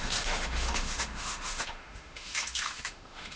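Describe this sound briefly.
Butter being rubbed around the inside of an oven dish.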